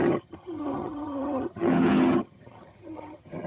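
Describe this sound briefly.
Rhinoceros calls.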